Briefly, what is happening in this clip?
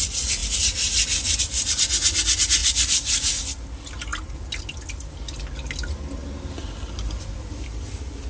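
A wire sponge scrubbing a gas hob's burner cap in rapid, even strokes to take off the flaking coating.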